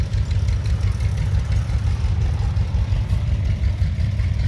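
Engine idling, a steady low rumble.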